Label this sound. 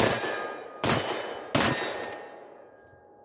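pistol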